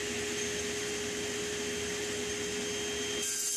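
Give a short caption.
A benchtop router table whining steadily as it rounds over the edges of a wooden strip.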